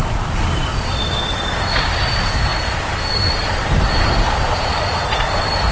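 Centercab diesel locomotive and freight train moving along the rails, a steady low rumble. Faint, short high-pitched squeals come and go over it.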